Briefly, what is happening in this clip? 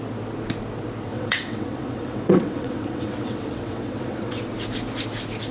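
Two sharp clicks from a small plastic lotion bottle with a flip-top cap.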